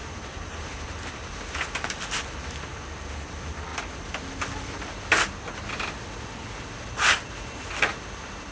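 Wooden porch swing hung on chains moving, giving a few short scraping sounds, the loudest a little past halfway and again about two seconds later, over a steady low hum.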